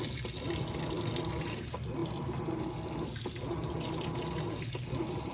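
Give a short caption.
Water pouring into the drum of a Whirlpool Cabrio top-load washer, an agitator-less machine, as it fills, over a low steady motor hum.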